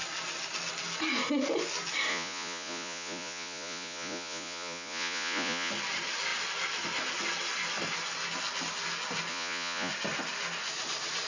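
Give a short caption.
Steady whirring and water churning from several wind-up and battery-powered swimming fish and turtle bath toys paddling in a tub.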